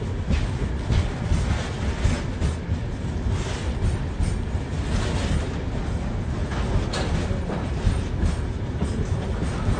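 Freight train's open gondola wagons rolling past close by: a steady low rumble of steel wheels on rail, with irregular clattering as the wheels cross rail joints.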